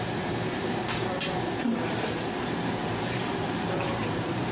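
Metal tongs clacking on blue crabs lifted from a plastic cooler, with crabs knocking into a steel wok: a handful of sharp clicks and knocks, the loudest about one and a half seconds in. A steady hum runs underneath.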